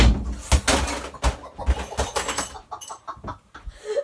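A sudden heavy thump, then a quick run of knocks and scuffling as boys move about in a small room, with excited vocal noises near the end.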